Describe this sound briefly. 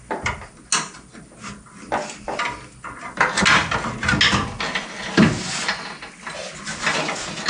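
Hand tools working on an engine: irregular metal clinks, clicks and knocks as parts and bolts are handled and tightened.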